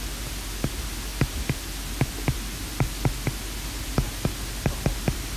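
Stylus tapping on a tablet screen during handwriting: faint, sharp, irregular clicks, roughly two a second, over a low steady hum.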